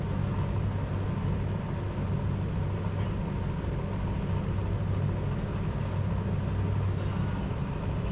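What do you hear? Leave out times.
A steady low mechanical hum, with a few faint clicks now and then.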